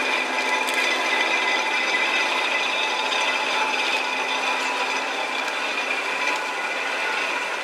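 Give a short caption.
Railway locomotive turntable rotating with an EF81 electric locomotive aboard.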